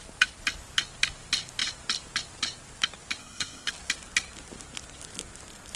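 Short ice-fishing rod being jigged in a mittened hand, ticking faintly about four times a second in step with the jigging strokes. The ticking stops about four and a half seconds in, leaving a few scattered fainter ticks.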